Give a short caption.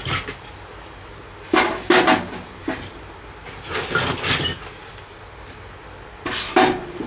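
Pieces of split firewood knocking and clattering against each other and the metal of a small stainless-steel wood stove as they are stacked inside it, in about five separate bursts of knocks and clanks.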